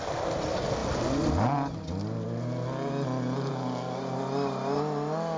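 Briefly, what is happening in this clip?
Rally car engines revving hard on a gravel stage, several cars in turn, the pitch climbing and dropping through gear changes, with abrupt switches from one car to the next.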